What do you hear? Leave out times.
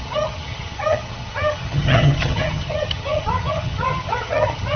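A chorus of several canines yipping and yelping, many short arched calls overlapping without pause. A few low rumbles sound on the microphone.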